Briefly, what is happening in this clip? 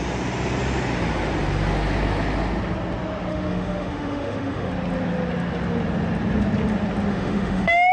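Approaching fire engine: engine and road noise grow steadily louder.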